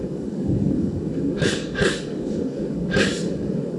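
Three short, sharp cracks over a low background hiss: two about half a second apart, then a third about a second later.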